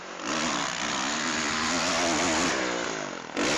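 Motocross bikes racing past on a dirt track, their engines revving up and down in pitch through gear changes and throttle. A brief loud burst stands out about three seconds in.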